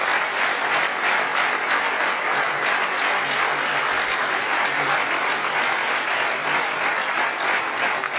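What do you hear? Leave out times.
An assembly applauding at length, dense and steady.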